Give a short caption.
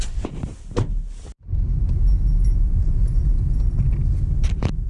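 Clicks and knocks of someone getting into a car's front seat. After a sudden cut, a steady low rumble of the car driving along a rough road, heard from inside the cabin, with a couple of sharp clicks.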